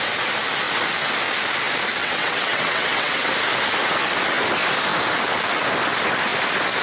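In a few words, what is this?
firecrackers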